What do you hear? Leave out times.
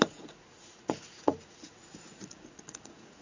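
Irregular sharp clicks, taps and light scraping of a screwdriver and small metal parts as a two-stroke engine carburetor is taken apart by hand: cover screws backed out and the cover and gasket lifted off.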